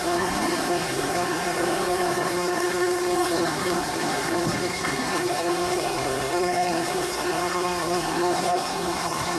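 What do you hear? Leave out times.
Steady hum of a motor running beside an apple press, with occasional sharp knocks and clatters as the press racks and stainless steel form are handled and set down while a press stack is built.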